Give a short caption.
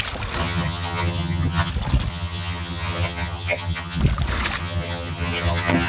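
Wind buffeting the microphone over the sea, with water trickling and dripping from a wire-mesh fish trap as it is hauled aboard a small boat, and scattered knocks and rattles from handling the trap.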